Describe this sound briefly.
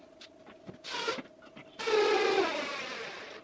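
Cordless electric screwdriver driving screws into plywood.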